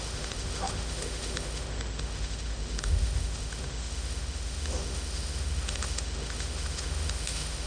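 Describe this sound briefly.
Chicken wings sizzling over charcoal in a shichirin clay grill.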